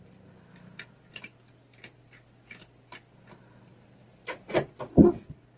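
Light, irregular clicks of a long-handled plastic brush rubbing a cat's cheek and chin, the bristles catching at its mouth. About four and a half seconds in comes a short cluster of louder knocks and one thump.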